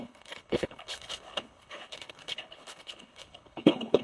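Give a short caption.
Fruit dropped by hand into large glass jars, with knocks and glass clinks in short clusters.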